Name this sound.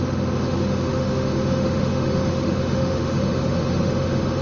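electrical hum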